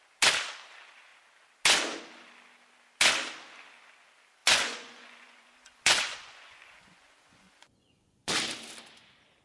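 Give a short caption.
Ruger 10/22 semi-automatic .22 LR rifle firing Aguila Interceptor rounds into a sheet-steel truck door.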